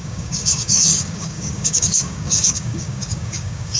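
Handling noise: a run of short, scratchy rustles, several in a row, over a faint low hum.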